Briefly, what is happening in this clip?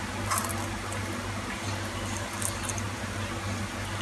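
Coffee poured in a thin stream onto vanilla ice cream in a glass: a faint trickle with a few light clicks, over a steady low hum.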